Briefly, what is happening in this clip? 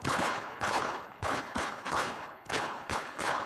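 Swiss festival whips with braided jute-and-flax lashes being cracked in a steady rhythm.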